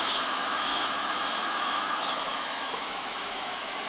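Hand-held hot-air plastic welding gun blowing steadily, its nozzle pressed into the crease of a gutter liner to heat-weld a stop end in place.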